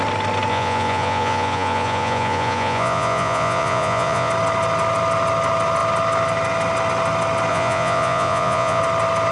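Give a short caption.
Milling machine running a face mill through a roughing pass on a cast iron straight edge: a steady motor and gear whine over the cutting noise.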